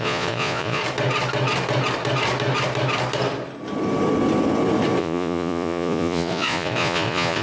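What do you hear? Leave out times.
Power hammer pounding a red-hot axe blank in rapid, even blows, over a steady low hum.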